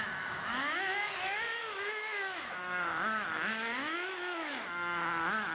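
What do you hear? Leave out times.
Ported .18 two-stroke nitro engine of an RC buggy, revving up and dropping back over and over as the buggy accelerates and slows.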